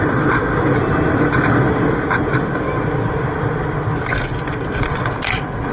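Steady road and wind noise from riding a Gotway MSX electric unicycle, with faint scattered ticks and a single sharp knock about five and a half seconds in.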